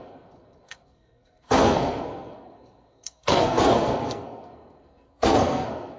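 Rifle shots from an FN 15 Tactical II AR-type rifle with a binary trigger: four sharp reports, each ringing out for about a second, as an earlier shot fades at the start. Two of them come a fraction of a second apart in the middle, the binary trigger firing once on the pull and once on the release.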